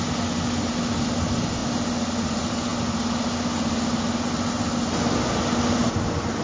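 Steady mechanical hum of a train standing at the station, with a constant low tone and a hiss over it. The hiss drops off abruptly about six seconds in.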